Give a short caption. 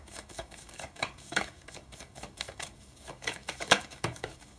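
Tarot deck being shuffled and handled.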